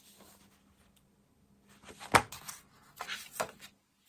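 Sheets of scrapbooking paper rustling as they are handled, with a sharp tap about two seconds in and a smaller one near the end as the sheets are laid down on the table.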